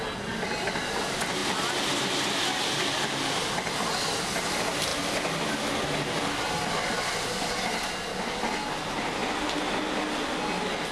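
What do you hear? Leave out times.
Yamanote Line electric commuter train running on the track, a steady rumble of wheels on rail with a strong steady hum.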